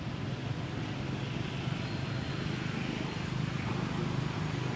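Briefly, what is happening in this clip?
Steady low rumbling background noise outdoors.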